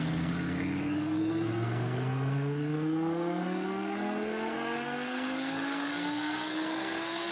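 Twin-turbo Audi R8 engine making a full-throttle dynamometer pull. The exhaust note climbs smoothly in pitch for about eight seconds with no gear changes, then falls away quickly as the throttle is lifted near the end.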